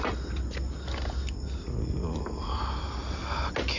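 Footsteps crunching and knocking on loose broken roof sheeting and rubble: two sharp knocks close together at the start and another near the end, over a steady low rumble.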